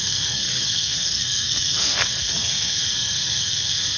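Steady high-pitched drone of insects, with one brief, sharp sound about two seconds in.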